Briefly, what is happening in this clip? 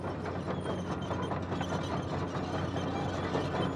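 Construction-site machinery noise: a steady mechanical hum under dense clanking and rattling.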